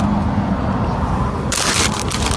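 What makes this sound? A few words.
plastic packet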